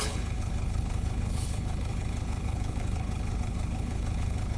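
A vehicle engine idling steadily, heard from inside the stopped vehicle's cab. A short hiss sounds about one and a half seconds in.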